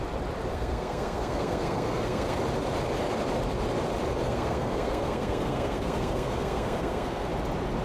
Après une averse. à l'abri d'un rocher en face de la mer.
After a downpour. sheltered from a rock in front of the sea.
April 2019.